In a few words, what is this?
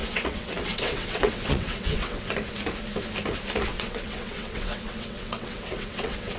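footsteps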